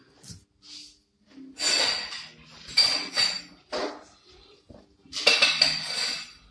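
Metal tools clanking and scraping against a jaw puller on a car's rear wheel hub, in four short bursts with a metallic ring.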